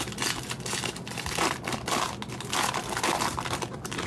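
Foil wrapper of a 2020 Bowman Draft jumbo trading-card pack being torn open and peeled back, crinkling in a run of irregular bursts.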